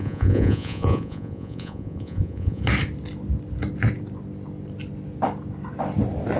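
Mouth sounds of chewing crisp lettuce salad and chicken, with a few short sharp clicks of a metal fork against the plate.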